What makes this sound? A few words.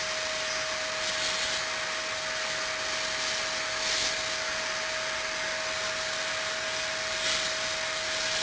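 hot-air blower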